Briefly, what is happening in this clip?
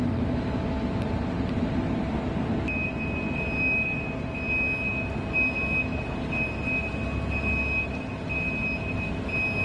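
Reversing alarm of a loaded mining haul truck beeping steadily as the truck backs up, over the low running of its diesel engine and the plant's machinery.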